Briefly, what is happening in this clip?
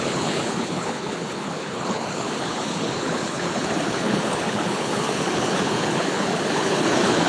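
Small waves breaking and washing up a sand beach: a steady surf wash that swells louder a few times as waves come in.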